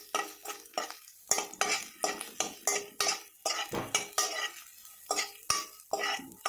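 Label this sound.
ladle stirring pan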